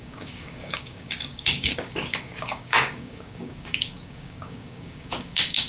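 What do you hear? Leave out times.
Crab leg shells cracked and snapped apart by hand: an uneven series of sharp cracks and clicks.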